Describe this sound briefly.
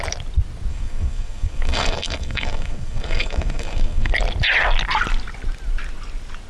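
Muffled underwater knocks, scraping and gurgling picked up by a GoPro in its waterproof housing as it hangs on a rope in the water of a well.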